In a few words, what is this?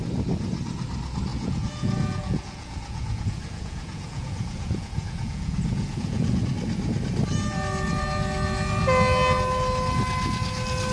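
train horn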